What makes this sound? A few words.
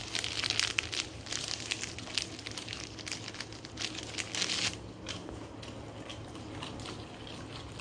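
snack packet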